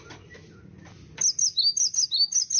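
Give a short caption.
Cinereous tit singing.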